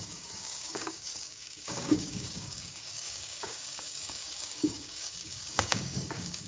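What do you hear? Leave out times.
Kutab flatbreads sizzling on a hot saj griddle over a wood stove: a steady hiss.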